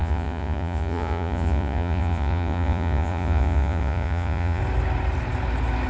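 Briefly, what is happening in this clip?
Diesel semi-trucks rumbling past in a slow convoy, a steady deep engine drone, with a few short held tones and voices over it.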